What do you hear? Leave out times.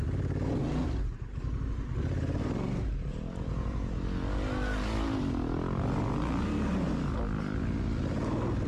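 Honda Africa Twin CRF1100's parallel-twin engine being ridden off-road, revving up and falling back again and again over a constant low rumble. Its loudness drops briefly a few times.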